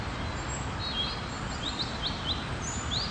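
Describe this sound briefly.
Outdoor ambience: a steady low rumble under many short, high bird chirps and calls scattered throughout.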